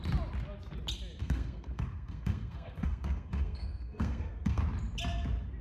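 Basketball dribbled hard and fast on a hardwood gym floor, a quick uneven run of sharp bounces as the player handles the ball against a defender, with brief squeaks of basketball shoes on the court.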